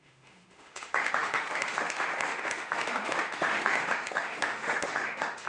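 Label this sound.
applause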